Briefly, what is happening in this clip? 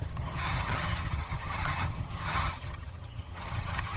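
Wind buffeting the camera's microphone in gusts, with water sloshing and splashing against the boat's hull as a landing net is worked through the water, and a few light knocks.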